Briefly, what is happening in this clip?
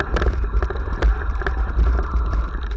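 A mountain bike descending a rough dirt and leaf-covered trail, heard close up from a camera mounted on the bike: a continuous clatter of knocks and rattles from the bike over roots and stones, tyres crunching on dirt, and heavy wind rumble on the microphone.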